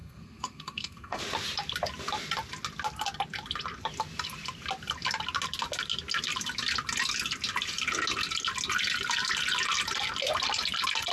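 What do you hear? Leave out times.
Engine oil pouring and splashing into a plastic drain pan, a dense pattering full of drips. The oil held in the filter housing is running out as the filter comes off.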